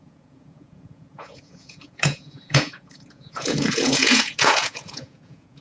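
A hockey card pack wrapper being torn open and crinkled: a couple of sharp crackles about two seconds in, then a longer crinkling tear about halfway through and a last crackle.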